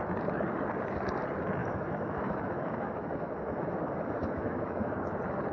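Steady rolling rumble of a model train's wheels running on the track, picked up by a camera riding on a flat wagon, with faint occasional clicks.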